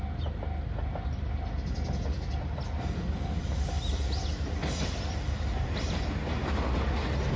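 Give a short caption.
A level-crossing alarm rings in an even repeating pattern over a low rumble.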